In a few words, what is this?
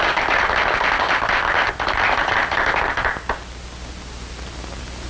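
applause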